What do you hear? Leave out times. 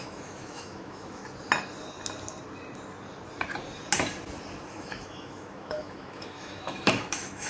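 A ladle clinking against a cooking pot and a ceramic serving bowl as thick curry is dished out: scattered sharp clinks, three of them louder than the rest.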